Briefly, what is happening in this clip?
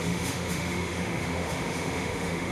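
Steady mechanical drone: a strong low hum with a couple of thin, steady whining tones above it, running without a break, with a few faint ticks.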